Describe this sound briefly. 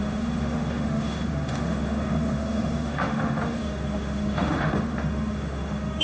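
Diesel engine of a JCB crawler excavator running steadily under load as it digs soil, with occasional knocks and clanks from the bucket and arm.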